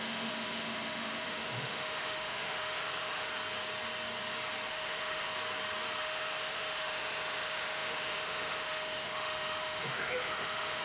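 Vacuum cleaner running steadily, its hose nozzle sucking loose packing flakes out of a cardboard box.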